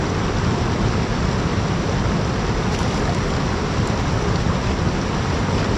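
Fast mountain river rushing over rocks and rapids, a steady rush of water with no let-up.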